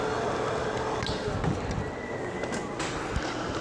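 Handling noise from a camera jostled along with a bag into a baggage scanner: one sharp knock about a second in, then a few softer bumps.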